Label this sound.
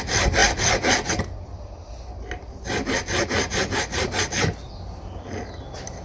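scraping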